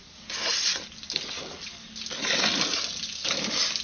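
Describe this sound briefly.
Hand-milking a cow: jets of milk squirting from the teats into a metal bucket with a rhythmic hissing splash.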